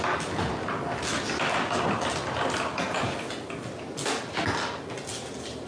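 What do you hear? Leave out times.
Die-cutting work.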